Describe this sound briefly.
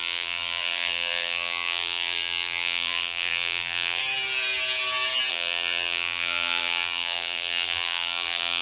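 Ryobi cordless angle grinder with a cut-off disc cutting through a steel drum: a steady whine over a loud hiss of grinding metal.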